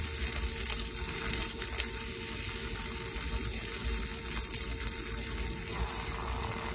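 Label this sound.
melting steel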